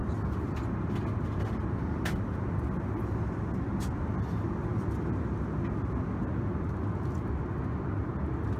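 Steady low drone inside an Airbus A321 airliner cabin in flight: engine and airflow noise, with a few faint light clicks.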